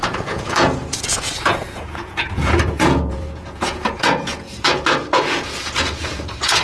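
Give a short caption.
Irregular sharp metallic clicks and taps as a motherboard's thin steel I/O shield is handled and pressed into the rear opening of a PC case.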